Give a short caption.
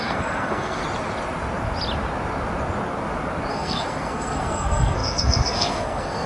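Small birds singing.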